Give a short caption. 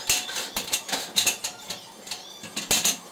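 Aluminium stepladder clattering as it is carried, opened and set down: a quick run of sharp metallic knocks and clicks.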